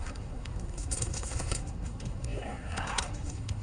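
Small metal pieces jingling in many quick, light clicks over a steady low rumble, with a short gliding sound about two and a half seconds in.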